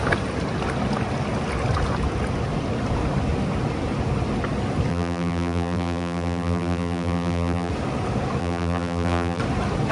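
Shallow mountain creek running steadily over rocks, with light splashing as a plastic gold pan is shaken and washed down in the current.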